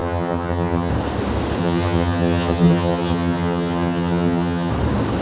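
Steady low outdoor street ambience with wind noise on the microphone, and one brief short sound about two and a half seconds in.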